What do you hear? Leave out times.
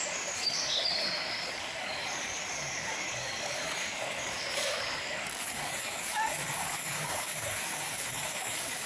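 Songbirds singing in short, high chirps and trills over the faint, steady wash of a river.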